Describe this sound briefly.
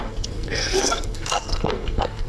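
Close-miked eating of small sea snails: sucking the meat out of the shells and chewing, with many small wet clicks and a few louder sucks spread through.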